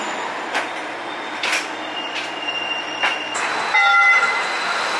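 Steady running noise inside a moving QLine streetcar, with a few sharp knocks. About four seconds in comes a short horn toot of several tones at once, lasting about half a second and the loudest sound here, from a QLine streetcar approaching along the street.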